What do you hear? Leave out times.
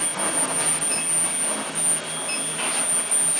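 Induction melting furnace power supply running: a steady high-pitched whine over the hiss of its cooling fans.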